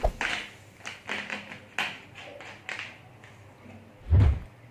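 Plastic cola bottle being handled: a sharp click, then a run of short crackling clicks as the screw cap is twisted back on, and a dull thump a little over four seconds in as the bottle is set down on the table.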